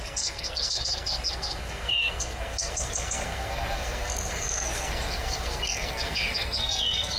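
Outdoor nature ambience: several birds chirping and singing in quick trills and short calls throughout, over a steady low rumble.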